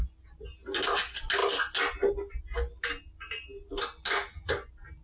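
Allen key clicking and scraping in the bolt heads of a metal bracket as the bolts are tightened against square nuts: a string of irregular metal ticks in two clusters.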